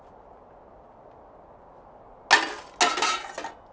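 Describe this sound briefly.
An empty tin can lands on a heap of empty tin cans.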